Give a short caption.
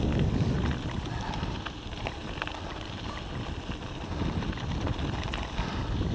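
Wind buffeting a GoPro camera's microphone as a mountain bike rolls along a gravel track, with scattered small clicks and rattles from the bike and tyres.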